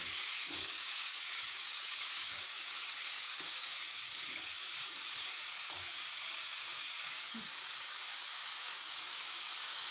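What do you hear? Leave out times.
Diced chicken, carrot and onion sizzling in ghee in a nonstick pan, a steady high hiss, with a wooden spatula stirring and tapping the pan now and then.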